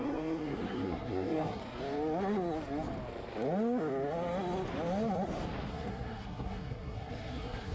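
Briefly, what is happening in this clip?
A 65 cc two-stroke motocross bike engine, heard close up, revving up and easing off again and again under throttle.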